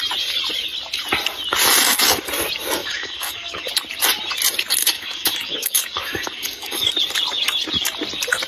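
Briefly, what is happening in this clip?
People slurping rice noodles from soup bowls and chewing with wet smacking.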